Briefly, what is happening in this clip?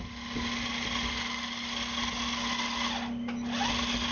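Electric motor whine from a scale radio-controlled Caterpillar 5110B excavator model as it drives on its tracks.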